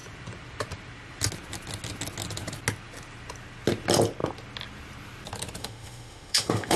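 Scattered light clicks and taps of fingers pressing cable connectors and parts into place on a MacBook Air logic board in its aluminium case, with louder clusters about three and a half seconds in and again near the end.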